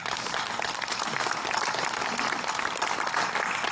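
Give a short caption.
Audience applauding: after a brief lull with a couple of single claps.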